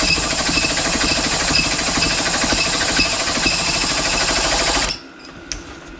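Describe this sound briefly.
Cordless drill spinning the self-cleaning diesel heater's cup shaft, turning the rotating cup inside the burn chamber to knock loose built-up ash from burning waste engine oil.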